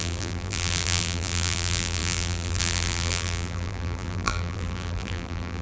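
A monkey's paw and a plastic spoon working soft, wet food in a small ceramic bowl: soft squishing for the first few seconds, then two light clicks near the end. A steady low hum runs underneath.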